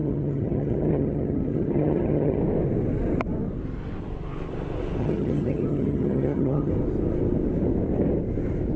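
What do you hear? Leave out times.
Wind rushing over the microphone of a camera on a moving motorbike, with the bike's engine and road noise underneath.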